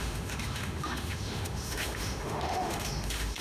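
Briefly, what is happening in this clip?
Plastic packing strap and stacked plastic crates being handled while the crates are tied up: scattered faint rustles and small clicks.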